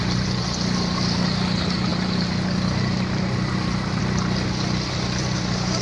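A motor vehicle's engine running with a steady low hum while it moves through floodwater, over a constant rushing noise.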